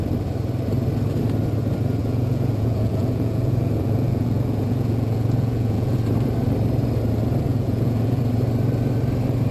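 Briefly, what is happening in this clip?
Honda Rancher 420 ATV's single-cylinder engine running steadily at cruising speed along a gravel trail.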